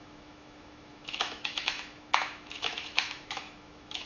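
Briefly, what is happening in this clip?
Typing on a computer keyboard.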